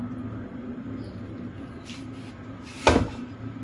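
A low steady hum, then a sharp clunk about three seconds in as the plastic air fryer basket is picked up and handled.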